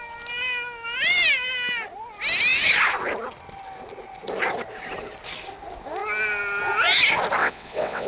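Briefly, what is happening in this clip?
Two cats, a black-and-white cat and an orange tabby, in a standoff and fight: long rising, wavering yowls.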